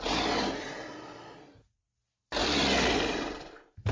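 Two loud monster-style roars, each about a second and a half long, starting at full strength and fading away.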